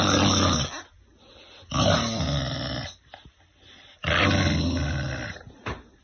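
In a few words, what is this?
dog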